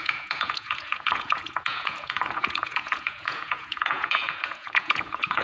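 A spoon stirring and mashing a thick tomato-paste, oil and soft-cheese mixture in a small ceramic bowl, clicking and scraping against the bowl in rapid, irregular strokes.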